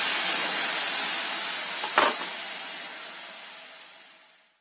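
Oil sizzling as peeled field beans deep-fry in a kadai: a steady hiss that fades away near the end. A single light knock about two seconds in.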